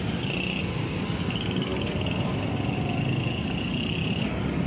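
French fries frying in a large wok of hot oil, over a steady low rumble. A faint high whine comes and goes in the middle.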